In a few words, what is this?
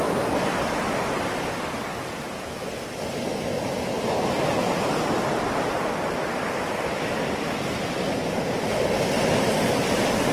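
rushing noise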